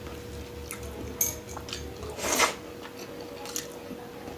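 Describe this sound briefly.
Close-miked chewing of chicken curry and rice eaten by hand, with sharp wet mouth clicks and smacks scattered throughout. A faint steady hum runs underneath.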